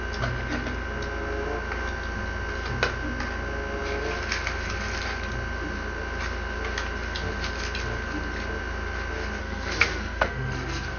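Paper food wrappers and a cardboard takeout box being unwrapped and handled: irregular crinkling and light taps over a steady hum.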